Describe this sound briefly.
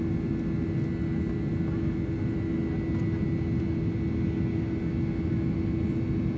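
Steady cabin noise of a jet airliner in flight, heard inside the cabin: the turbofan engines and airflow make an even, unbroken drone with a constant low hum.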